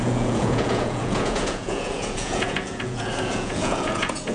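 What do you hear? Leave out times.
Claw machine running as the claw is moved over the prizes.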